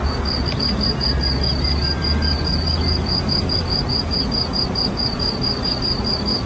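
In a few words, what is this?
cricket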